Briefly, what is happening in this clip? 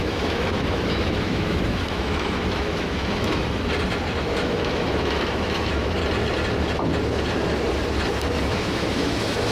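Train rolling over jointed track: a steady rumble from the running gear.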